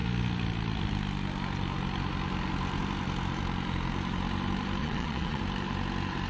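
Diesel tractor engines running steadily, several tractors hitched in a line pulling a stuck tractor out of the mud.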